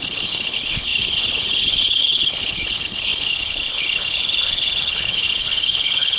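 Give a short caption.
Chorus of night insects calling together.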